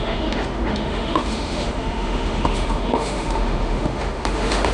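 A metal spoon scraping thick chicken chaap gravy out of a takeaway tub onto a steel plate, with scattered light clinks and two sharper clinks about a second and a half and three seconds in.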